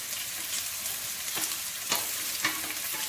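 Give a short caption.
Chopped onions and ginger-garlic sizzling as they hit hot oil in a pot. A wooden spatula scraping them off a steel plate adds a few sharp knocks.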